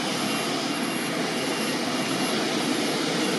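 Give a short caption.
Steady rushing background noise with a few faint constant high tones above it; no distinct calls or knocks stand out.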